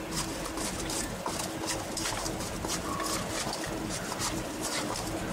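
Wooden spatula stirring spice-coated raw mango pieces in a bowl: irregular soft clicks and scrapes as the pieces knock against each other and the bowl, over a faint steady hum.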